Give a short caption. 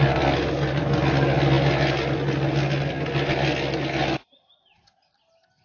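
Small electric motor of a miniature model concrete mixer running steadily with a hum and whir as it drives the drum with its grey mix.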